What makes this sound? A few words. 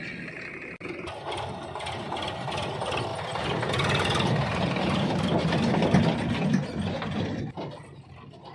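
tractor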